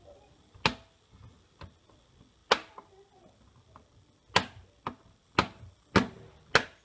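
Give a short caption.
Plastic clips of an Asus laptop's keyboard top case snapping into place as it is pressed down along its edges: a series of sharp clicks at irregular intervals.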